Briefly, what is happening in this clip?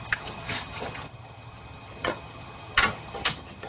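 Scattered small metallic clicks and knocks of a Walbro carburetor's float bowl and bowl nut being handled and set in place, with a socket fitted onto the nut.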